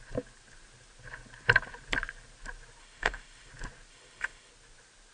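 Footsteps crunching on dry gravelly ground, about two steps a second, with the loudest step about one and a half seconds in.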